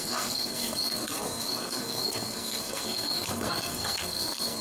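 Close-up eating sounds: scattered soft clicks of chewing and of fingers working rice in a steel bowl, over the steady high chirping of crickets.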